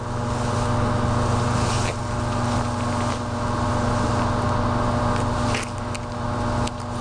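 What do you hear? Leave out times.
Steady electrical hum from substation transformers, under a rushing noise that swells and fades.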